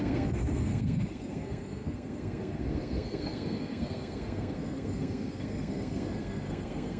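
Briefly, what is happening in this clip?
VR electric passenger trains in a station.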